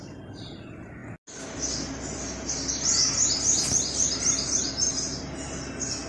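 Small birds chirping in quick repeated calls, several a second, over a low steady hum. The sound drops out for a moment just under one and a half seconds in, and the chirping is louder after that.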